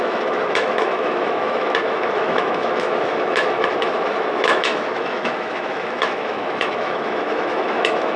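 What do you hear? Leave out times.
Coffee beans popping in first crack.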